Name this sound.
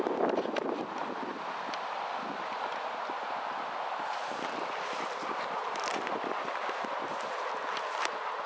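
wind noise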